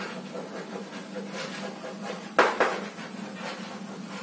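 Chalk writing on a blackboard: faint scratching strokes, with two sharp taps of the chalk against the board about two and a half seconds in, over a steady low hum.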